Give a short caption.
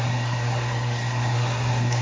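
Steady low mechanical hum over an even background hiss.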